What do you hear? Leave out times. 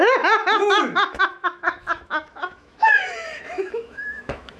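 A woman laughing hard.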